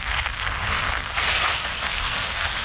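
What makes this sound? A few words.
sizzling water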